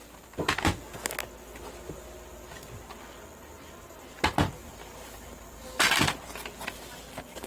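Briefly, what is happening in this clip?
Plastic Blu-ray cases being handled: a scattered series of sharp clicks and snaps.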